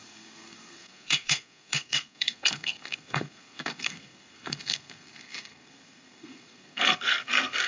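Sharp metal clinks and knocks, a few loud ones about a second in and then sparser and fainter, as the two-piece steel mould is split open and the bronze casting is taken out. Near the end, four quick hacksaw strokes cut the sprue off the cast bronze arrowhead.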